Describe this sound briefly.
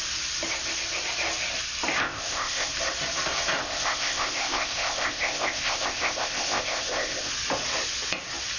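Sliced onions and bell peppers sizzling in bacon fat in a frying pan.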